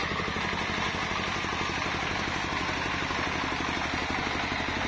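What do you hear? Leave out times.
Single-cylinder diesel engine of a mobile circular-saw sawmill running steadily at speed, driving the saw.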